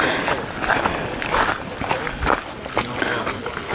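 Footsteps of several people walking on a dirt and leaf-litter forest trail, irregular steps with one sharper step about two and a half seconds in.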